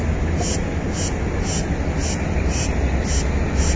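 An insect calling in short, high-pitched pulses, evenly repeated about twice a second.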